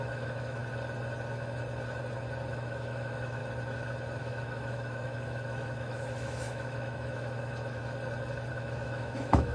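Consul top-load washing machine humming steadily while the drum stands still, then a single sharp clunk near the end as the drive engages and the drum begins to turn, after which a new steady tone joins the hum.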